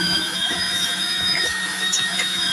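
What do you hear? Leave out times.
Electric kitchen machine with a grating drum attachment running, shredding raw peeled potatoes: a steady motor hum under a harsh grating noise that swells and eases as potatoes are pushed in, with occasional clicks.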